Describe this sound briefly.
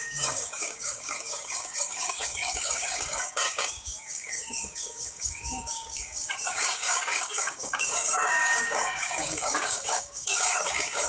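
Metal spatula stirring and scraping around a metal kadai of reducing egg-and-milk mixture, in quick continuous strokes with a few sharper clanks against the pan, over a steady hiss. The stirring is kept up without pause as the milk thickens.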